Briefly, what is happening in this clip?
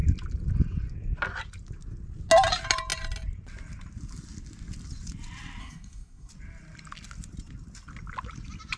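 Livestock bleating.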